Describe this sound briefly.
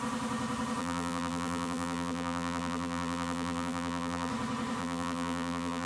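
Steady machine hum with the hiss of air from a gravity-feed paint spray gun spraying a car's body panels; the hiss swells and fades in spells as the trigger is worked.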